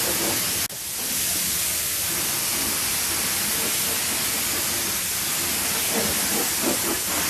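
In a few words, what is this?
spray gun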